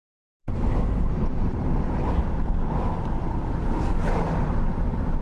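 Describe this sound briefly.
Road and wind noise from inside a moving car.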